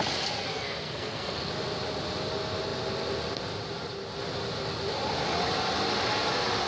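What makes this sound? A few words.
car engine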